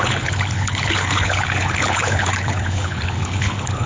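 Gentle water lapping and trickling, with small ticks over a low, steady hum.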